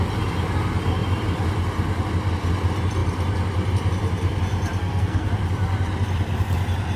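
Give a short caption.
Combine harvester running steadily while cutting and threshing wheat: a loud, even engine drone with dense machinery noise over it.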